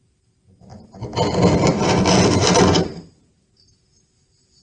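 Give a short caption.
Hand tool working old paint off a wooden door frame edge.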